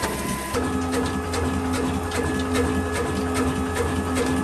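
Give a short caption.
Hundred-year-old 22 HP black oil (diesel) stationary engine running, with an even rhythmic beat of clicks and knocks from its valve gear and fuel pump.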